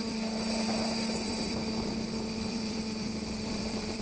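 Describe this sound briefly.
TBS Discovery quadcopter's brushless electric motors and propellers humming steadily, heard close up on board, over a rushing noise.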